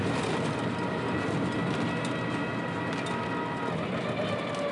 Police Colony, Sector, Rama Krishna Puram, New Delhi, Delhi, India - 05 Horny TukTuk
Recording from inside a TukTuk - regular ride on a busy street.
Zoom H2n + Soundman OKM
20 January 2016, ~13:00